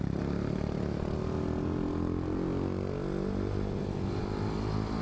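Ohvale minimoto engine at full effort on track, its revs climbing and dropping repeatedly with throttle and gear changes, under steady wind and road noise.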